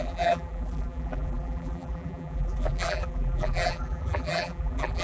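Kitchen knife slicing a red bell pepper into strips on a wooden cutting board, each cut ending in a knock of the blade on the board. One sharp cut at the start and another half a second later, then a quicker run of about seven cuts from about two and a half seconds in.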